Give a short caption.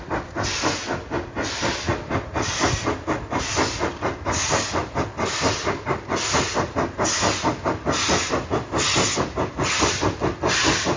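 Ivatt Class 2MT 2-6-2 tank steam locomotive working toward the listener, its exhaust chuffing in a steady beat.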